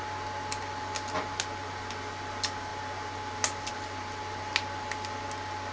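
About ten light, irregular clicks and ticks of hair and a hair elastic being handled as long hair is tied into pigtails, over a steady electrical hum with a faint steady tone.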